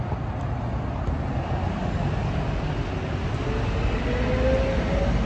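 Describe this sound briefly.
Street traffic: passing motor vehicles with steady low engine rumble.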